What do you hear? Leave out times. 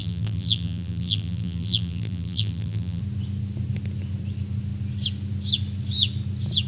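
Newly hatched domestic chicken chicks peeping.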